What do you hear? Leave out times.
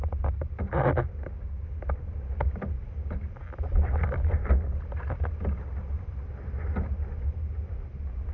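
Wind rumbling on a microphone high on a windsurfing rig's mast while sailing over chop, with frequent short knocks and splashes from the rig and the board.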